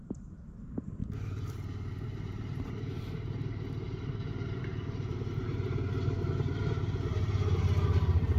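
A few faint clicks, then about a second and a half in a motor vehicle engine sets in abruptly and runs steadily, growing louder toward the end.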